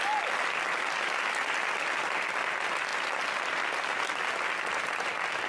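Audience applauding steadily after a ballet solo, many hands clapping together.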